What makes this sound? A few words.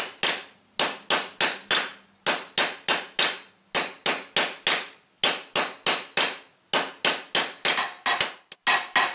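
hammer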